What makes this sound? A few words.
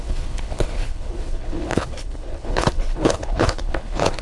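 ice eating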